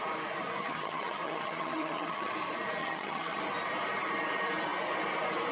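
Kobelco SK200 hydraulic excavator running steadily as it digs with its bucket: the diesel engine and hydraulics make an even mechanical noise with a faint held whine, swelling a little about three and a half seconds in.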